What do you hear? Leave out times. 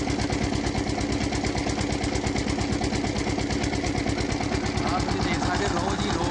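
Stationary single-cylinder diesel engine running a sugarcane crusher by belt, giving a loud, steady, rapid knocking beat.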